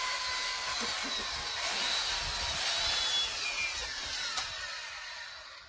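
Hand-held electric power tool running on metal: a steady high whine over hiss. The pitch sags in the middle and the sound eases off and stops near the end.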